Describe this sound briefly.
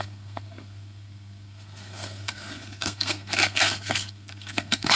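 Cardboard box being handled and opened by hand.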